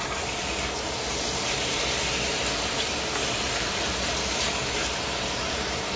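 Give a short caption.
Raw marinated chicken pieces sizzling in a stainless steel frying pan.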